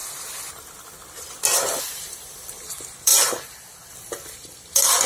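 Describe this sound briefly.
Marinated chicken pieces sizzling in hot oil and spice paste in a kadai.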